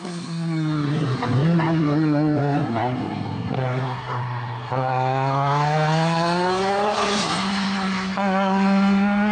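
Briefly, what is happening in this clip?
Audi quattro rally cars' turbocharged five-cylinder engines revving hard, the note climbing and dropping repeatedly with gear changes and lifts off the throttle as the cars pass.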